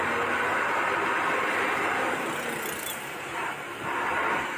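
Dump truck driving on a highway, its diesel engine and road noise heard from inside the cab; briefly quieter about three seconds in.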